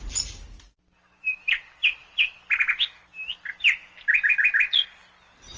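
Small songbird chirping: a run of short, high chirps and quick trills.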